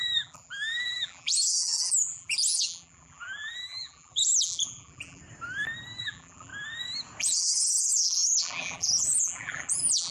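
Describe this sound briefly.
Baby macaque squealing and crying: short, high-pitched calls that arch up and down in pitch, repeated in quick runs with brief pauses. A thin, steady high whine runs underneath through most of it.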